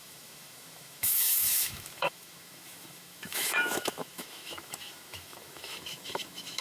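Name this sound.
cooking spray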